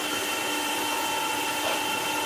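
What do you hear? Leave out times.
Bakery machinery running with a steady hum of several fixed tones, broken by a few sharp knocks.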